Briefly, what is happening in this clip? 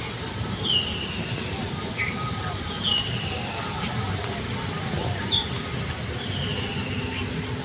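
Outdoor insect chorus, a steady high-pitched drone.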